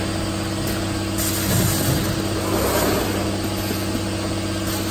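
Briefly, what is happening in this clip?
Automatic jug palletizer running: a steady machine hum.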